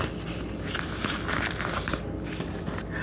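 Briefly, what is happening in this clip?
Tissue paper crinkling and a fabric drawstring pouch rustling as a jade egg is unwrapped, in small scattered crackles.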